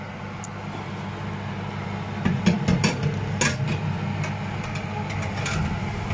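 Metal baking tray clattering against the oven's rack rails as it is slid in, a quick run of sharp knocks a little under two and a half seconds in, over a steady low hum.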